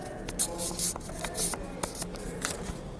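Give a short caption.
Paper circles being folded in half and creased by hand: faint, scattered crisp clicks and short rustles of paper, with a faint steady low hum.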